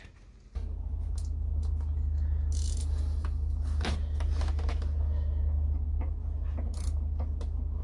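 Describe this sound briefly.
Scattered metallic clicks and clinks of a hand wrench turned on a Torx bit against a seized door hinge bolt of a Jeep Cherokee XJ.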